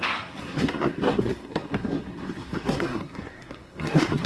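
Handling noise from a handheld camera carried while walking: irregular rustles, knocks and scuffs against clothing and skin, with footsteps underneath.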